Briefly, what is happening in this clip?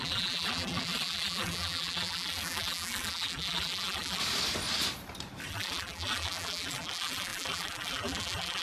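Long-handled concrete finishing blade on a pole being swept back and forth over a freshly poured, wet concrete slab, giving a repeated scraping swish with each stroke, in surges with short pauses between them.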